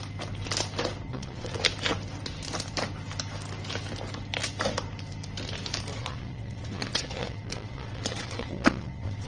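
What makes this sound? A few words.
slime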